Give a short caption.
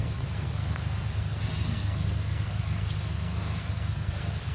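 Steady low outdoor rumble with a few faint, short, high-pitched chirps.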